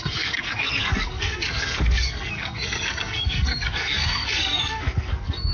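A large flock of gulls calling over one another in a constant chatter of short squealing cries. A single sharp low thump about two seconds in is the loudest sound.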